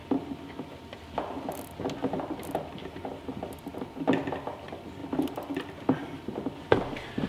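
Nylon zip ties being pulled tight around a PVC pipe to fasten a septic float's cable: short ratcheting rattles and scattered plastic clicks, on and off.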